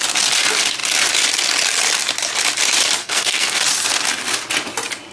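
Clear plastic packaging sleeve crinkling as hands open it and slide out a stack of paper cards, an irregular crackle that dies down near the end.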